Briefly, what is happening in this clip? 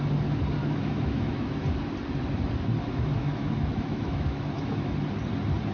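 Steady low hum and hiss of background noise, with a few faint ticks as dry rusk toasts are set down in a glass dish.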